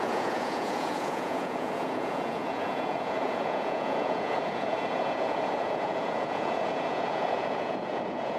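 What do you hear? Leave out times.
Long train of flat freight wagons hauled by an EF65 electric locomotive rolling slowly past: steady wheel-on-rail noise with a thin high squeal running over it for much of the time.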